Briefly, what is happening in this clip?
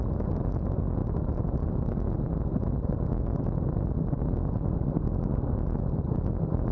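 Steady wind rush buffeting the microphone of a bike-mounted camera as the road bike descends at around 45 km/h.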